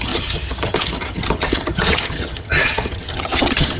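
A rubber engine tube rustles, scrapes and clicks against engine parts as it is worked into place by hand to plug into the valve cover, with the loudest scrapes at about two and three-quarter and three and a half seconds in.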